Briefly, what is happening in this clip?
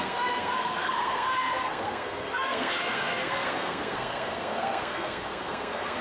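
Swimmers splashing through a race in an indoor pool, a steady wash of water noise, with spectators' shouts rising above it several times.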